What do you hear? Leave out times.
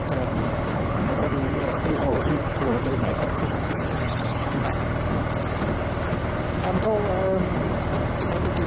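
Honda ST1300 Pan European's V4 engine running steadily at low town speed, with road and wind noise, heard from the rider's position.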